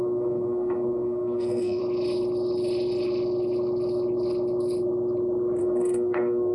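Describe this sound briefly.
Electric pottery wheel motor running with a steady hum as the wheel spins.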